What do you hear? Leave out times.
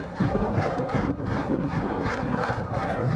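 Large crowd of football supporters chanting together in unison, many voices at once.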